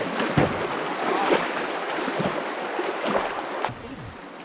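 Shallow river water rushing over stones, with irregular splashes every half second or so. The sound drops in level about four seconds in.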